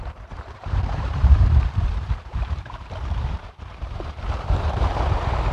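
Wind buffeting the microphone in gusts over the hiss of small waves washing up a shingle beach. The wash grows louder near the end.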